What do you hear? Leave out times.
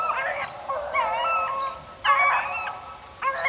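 Animal calls: many short, wavering, pitched cries in irregular runs, some overlapping.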